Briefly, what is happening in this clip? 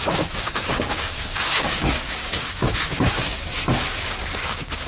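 Plastic bag and disposable plastic gloves crinkling and rustling as hands press and spread cooked rice on a wooden board, with scattered sharp clicks and taps.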